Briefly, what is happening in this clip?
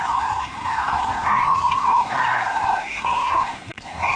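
A flock of common cranes calling in flight: a faint, continuous chorus of many overlapping calls.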